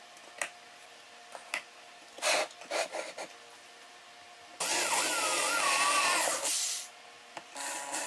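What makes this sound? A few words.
power tool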